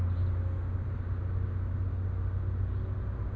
佳冬門市, Jiadong Township, Pingtung County - Late night shop
Night outside the convenience store, Late night street, Traffic sound, Bird cry, Truck unloading
Binaural recordings, Sony PCM D100+ Soundman OKM II
Pingtung County, Taiwan